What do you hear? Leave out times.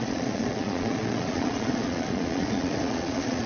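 Steady rush of storm wind and heavy sea heard aboard a container ship, over a constant low hum of the ship's machinery.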